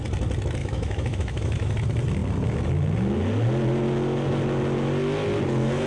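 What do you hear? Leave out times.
Nitrous Pro Mod drag car's V8 engine running with a rough, lumpy rumble.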